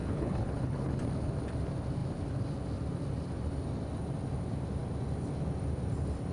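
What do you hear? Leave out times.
Cessna Caravan amphibian's single Pratt & Whitney PT6A turboprop engine and propeller running steadily in flight, heard from inside the cockpit as a loud, even low drone with a thin high whine over it.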